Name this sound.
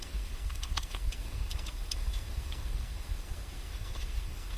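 hand tools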